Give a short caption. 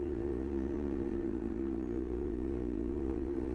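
Honda CB1000 motorcycle's inline-four engine running steadily while being ridden, its pitch wavering slightly with the throttle.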